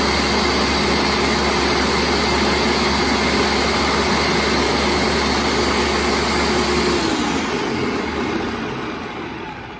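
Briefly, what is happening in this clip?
Ninja Professional countertop blender motor running steadily with a whine as it purées a jug of tomato salsa.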